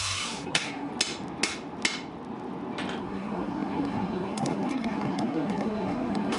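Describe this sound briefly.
Charcoal fire in a brick furnace burning hard, a steady rushing noise with crackling sparks.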